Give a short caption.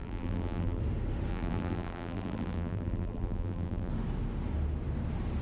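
Wind on the microphone and water rushing past the hull of a passenger ferry under way, over the steady low drone of the ferry's engine.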